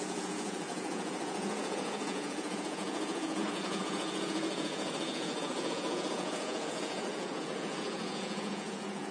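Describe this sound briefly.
Unilami wide-format roll laminator running steadily, its motor-driven rollers pulling a printed vinyl sheet through.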